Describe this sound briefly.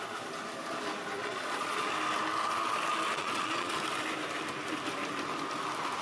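Model railway trains running round the track: a steady whirring of small electric motors and wheels on the rails.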